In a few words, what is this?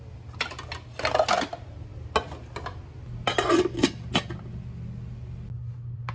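kitchen sounds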